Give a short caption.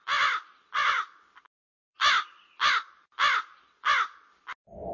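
A crow cawing in three bursts of four harsh caws.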